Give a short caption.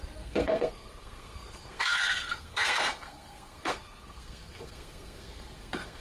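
Metal plates and bowls clinking and clattering as they are handled on a wooden shelf.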